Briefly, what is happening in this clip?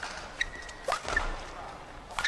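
Badminton rally.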